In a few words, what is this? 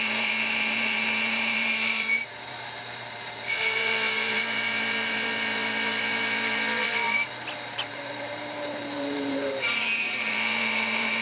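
milling machine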